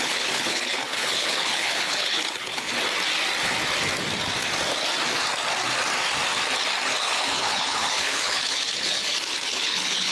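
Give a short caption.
G gauge model locomotive running along its track, heard from a camera riding on the train: a steady mechanical rattle of wheels and running gear.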